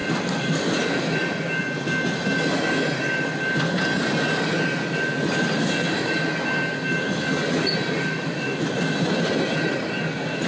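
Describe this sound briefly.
Hopper cars of a long freight train rolling past close by.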